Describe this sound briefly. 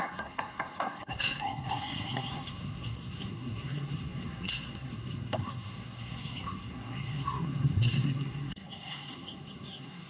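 Domestic pigeons and other yard fowl calling.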